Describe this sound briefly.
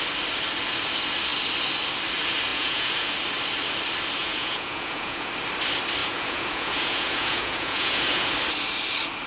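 Gravity-feed airbrush spraying black paint, a steady hiss of air and paint.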